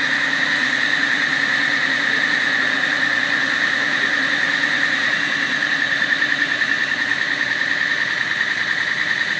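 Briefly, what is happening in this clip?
Volkan aerial ladder fire truck's engine running steadily while its ladder is worked, with a steady high whine over the engine note.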